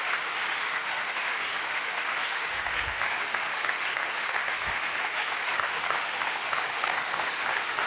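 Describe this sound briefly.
A large audience applauding.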